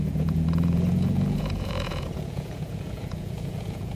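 Engine of a Ginetta sports car driving, heard from its bonnet. The engine note holds and rises slightly for about a second and a half, then eases off to a steady low rumble, with a brief hiss about two seconds in.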